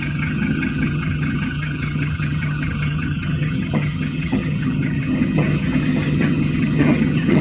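PKP class EP07 electric locomotive passing over a level crossing at the head of a passenger train: a steady low rumble that grows a little louder as it comes by, with a few sharp clicks from about halfway through.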